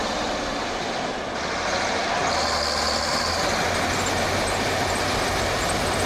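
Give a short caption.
Diesel farm machinery running. First an Ursus C-360 tractor engine just after starting, uneven, with a few short hissing bursts.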